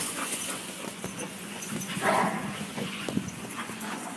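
Two dogs playing, with scattered faint clicks and rustles and one short dog sound about two seconds in.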